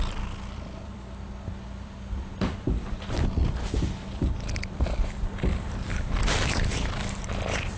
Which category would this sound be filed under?
Sound effects > Animals